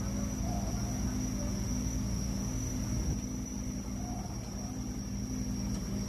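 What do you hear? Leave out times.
Purse seiner's engine and net-hauling machinery running with a steady low drone and a thin constant high whine while the seine net is hauled aboard.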